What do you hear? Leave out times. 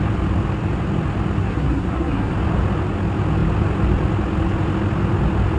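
Steady low hum with a hiss over it, unchanging throughout, like a motor or fan running; no distinct handling sounds stand out.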